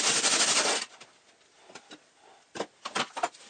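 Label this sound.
handsaw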